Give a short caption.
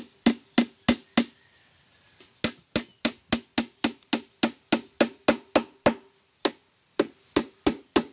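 Claw hammer driving nails through a plywood cover into the wooden frame of a small boat.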